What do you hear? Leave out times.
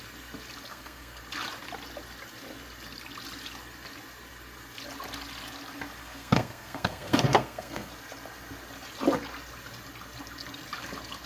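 Tap water running into a stainless-steel kitchen sink as hands wash under it, with scattered sharp knocks and clinks.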